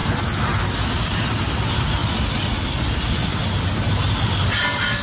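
Water spraying from a garden hose nozzle onto an air-conditioner condenser coil, a steady hiss that rinses loosened dirt out of the fins, with a steady low hum underneath.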